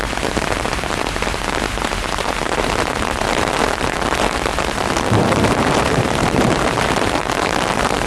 Innstraße, Innsbruck, Österreich - Rain on the umbrella
thunder and arin in the park, vogelweide, waltherpark, st. Nikolaus, mariahilf, innsbruck, stadtpotentiale 2017, bird lab, mapping waltherpark realities, kulturverein vogelweide